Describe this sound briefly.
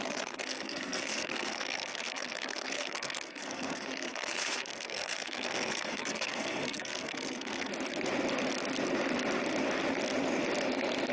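Hurricane-force wind and driving rain, with many sharp ticks of raindrops striking. It is loud for most of the time.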